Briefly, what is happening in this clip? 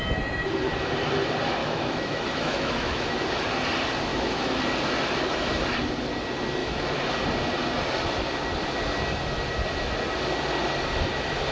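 Jet airliner engines running.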